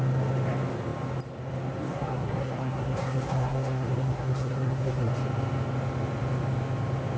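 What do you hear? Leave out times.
Toyoda FA450 CNC horizontal machining center powered up, running with a steady low hum.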